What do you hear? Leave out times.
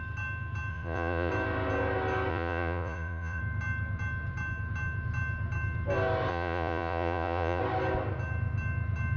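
A BNSF GE ES44C4 diesel locomotive approaches and passes, sounding its multi-chime air horn in a series of long and short blasts.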